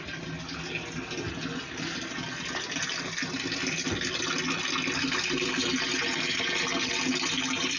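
Beer running through a plastic transfer hose into a plastic fermenter: a steady pouring and filling sound that grows gradually louder.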